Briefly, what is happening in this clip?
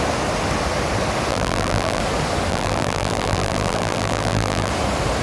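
Stream water rushing in white rapids over and between a line of concrete stepping stones: a steady rush of water.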